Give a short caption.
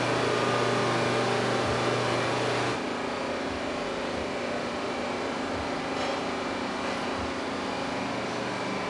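Engine idling with a steady hum.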